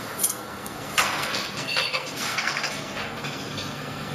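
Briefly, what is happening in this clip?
Two sharp clicks.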